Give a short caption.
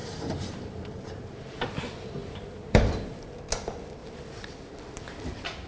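Built-in oven door being opened, the rack slid out with the baking dish on it, and the door shut: a few knocks and metal clatters.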